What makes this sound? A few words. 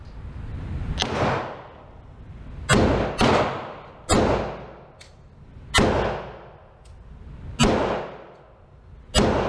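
revolver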